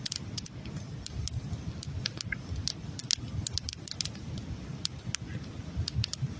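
Campfire crackling, with irregular sharp pops and clicks over a soft low rush, mixed with small sticky clicks of a wooden stick digging into a honeycomb frame.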